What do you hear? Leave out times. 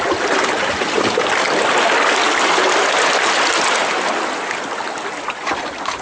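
Small waves washing and trickling among shoreline rocks and seaweed.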